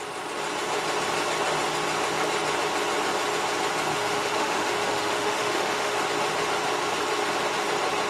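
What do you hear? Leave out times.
Metal lathe starting up and running steadily with a hum of many steady tones, turning a welded steel ring in the chuck while the tool machines the face of one of its spokes.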